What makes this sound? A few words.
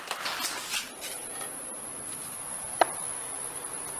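insects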